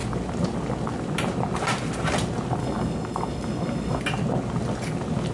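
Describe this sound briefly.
Beef patties being pushed off a plate with a fork into a skillet of simmering gravy.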